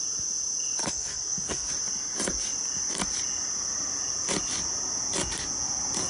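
Kitchen knife slicing chilies on a plastic cutting board: sharp, uneven taps of the blade on the board, about one a second, over a steady high-pitched chorus of night insects. Near the end the sound cuts out for an instant and gives way to a louder, rushing noise.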